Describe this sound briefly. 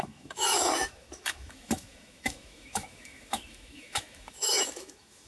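A cleaver chopping lemongrass and chillies on a wooden chopping board.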